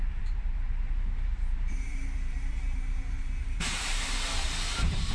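Ikarus 280 articulated bus's diesel engine rumbling low from inside the cabin; a steady hum with a higher whine sets in about two seconds in. About three and a half seconds in comes a loud hiss of compressed air from the bus's pneumatic system, lasting over a second.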